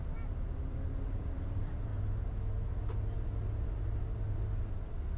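Higer coach's engine and road noise heard from inside the cab while the bus drives along, a steady low rumble with a faint hum above it.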